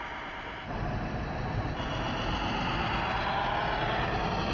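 Radio-controlled model tractor running in sand, its drive motor and gears whining. The sound grows louder about a second in, and a whine rises in pitch near the middle.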